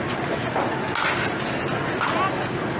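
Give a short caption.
Baseball bat striking pitched balls in batting practice.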